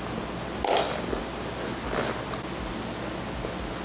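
Scissors snipping through a tied-off bundle of curly wig hair: one sharp snip about a second in, then quiet room tone.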